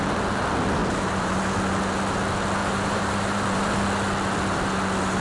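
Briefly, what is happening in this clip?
Multiplex FunCub RC plane's electric motor and propeller running steadily in flight, heard from a camera on the plane under loud wind rush.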